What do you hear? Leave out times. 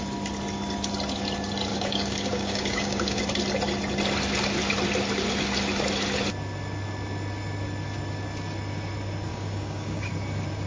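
Pneumatic paste-filling machine running.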